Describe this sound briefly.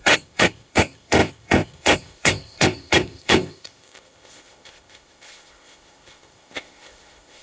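Hammer driving a nail into log wall timber.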